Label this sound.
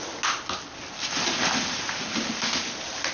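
bubble wrap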